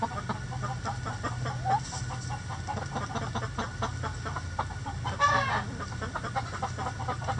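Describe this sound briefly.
A flock of backyard chickens clucking continuously, many short overlapping calls.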